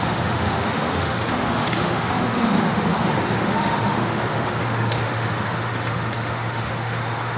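A German Shepherd chewing a raw chicken leg: irregular wet clicks and crunches, every second or so, over a steady low background hum.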